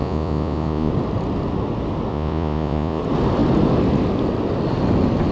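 Steady, loud rushing rumble of wind and breaking surf on an open beach, swelling slightly about three and a half seconds in.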